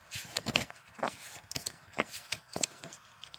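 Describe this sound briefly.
Paper inserts and a plastic DVD case being handled: irregular rustling and sharp clicks.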